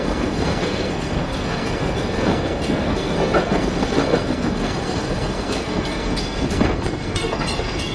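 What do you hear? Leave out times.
Canadian Pacific intermodal train's double-stack container cars passing at speed, a dense rolling rumble and wheel clatter. After the cars clear, the noise carries on.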